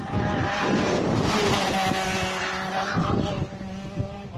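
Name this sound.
go-kart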